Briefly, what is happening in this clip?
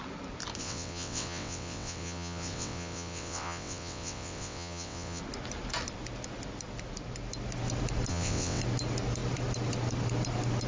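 Mechanical watch movement (Rolex calibre 1556) ticking with its balance running.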